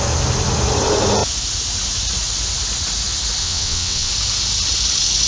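Steady high-pitched chorus of insects, growing louder toward the end. For the first second and a half a low rushing noise lies over it, then cuts off abruptly.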